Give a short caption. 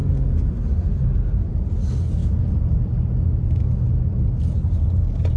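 Car engine and road noise heard from inside the cabin.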